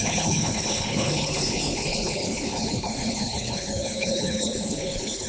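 Bosch Maxx 7 VarioPerfect washing machine running in its spin, its motor and drum giving a steady whine that slowly falls in pitch as the drum slows.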